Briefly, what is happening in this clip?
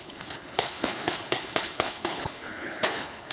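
Rustling and crunching of dry leaves and brush underfoot while a player moves through the woods.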